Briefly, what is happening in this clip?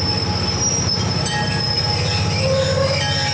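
Diesel locomotive moving on the rails, its wheels squealing in high sustained tones over the low rumble of its engine.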